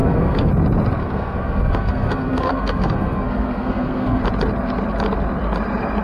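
Wind rumbling on the microphone of a moving bicycle, easing about a second in. After that comes steady city street traffic noise with a faint low hum and scattered light ticks.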